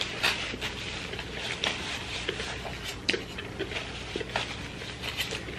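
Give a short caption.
Close-miked chewing and mouth sounds of people eating burgers and French fries: irregular small clicks and smacks.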